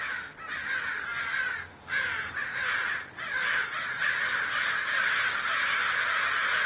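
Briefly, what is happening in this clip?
Crows cawing, many calls overlapping into a dense, continuous chorus with only brief lulls.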